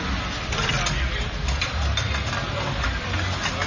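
Street ambience: people talking at a distance over a low steady rumble, with a few sharp clicks about a second in.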